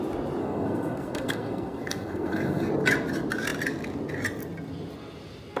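Metal spoon scraping and clinking against the inside of an opened tin can, with scattered sharp clinks in the middle and a couple more near the end, over a steady low background noise.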